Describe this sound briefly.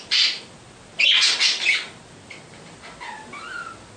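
Pet budgerigars chirping and chattering in quick runs of short, high chirps.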